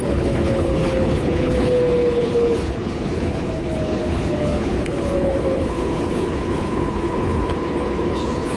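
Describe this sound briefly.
R142A subway car running on the rails, heard from on board: a steady rumble and clatter.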